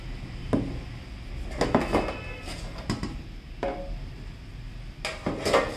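A thin sheet-metal collector's tin being handled: its lid is lifted off and fitted back on, giving a series of light metallic clanks and scrapes. A brief ring of the metal comes about four seconds in, and a quick cluster of clanks comes near the end.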